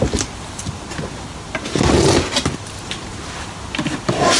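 Cardboard box being worked open by hand. A few light knocks come first, then short bursts of cardboard scraping and rustling about two seconds in and again near the end.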